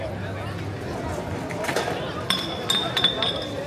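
A quick run of sharp clinks, ringing briefly in a high tone, from about halfway through, over the chatter of people on a crowded street.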